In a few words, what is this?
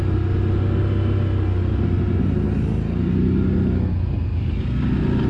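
ATV engine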